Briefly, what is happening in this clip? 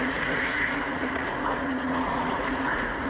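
Ice rink ambience during a hockey game: a steady rush of noise over a constant low hum, with a few faint knocks.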